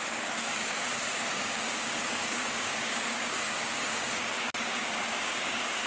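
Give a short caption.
A waterfall pours into a river with a steady, unbroken rushing of falling water.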